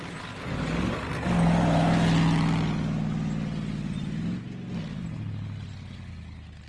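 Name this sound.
vehicle engine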